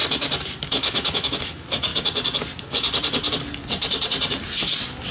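A coin scraping the scratch-off coating on a paper lottery ticket in several runs of rapid back-and-forth strokes, with short pauses between the runs.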